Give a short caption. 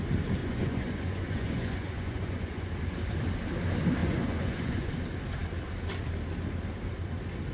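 Steady wind rumbling on the microphone over small waves washing against shore rocks.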